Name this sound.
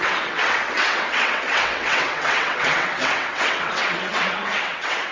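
audience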